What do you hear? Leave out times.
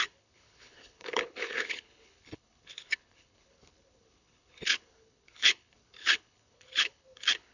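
Short scraping strokes of a hand tool working wet masonry filler onto a concrete fence post, coming irregularly.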